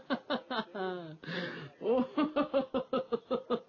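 A man laughing uncontrollably in rapid, rhythmic ha-ha-ha pulses. About a second in comes a drawn-out high squeal and a gasping breath, then a steady run of about six laughs a second.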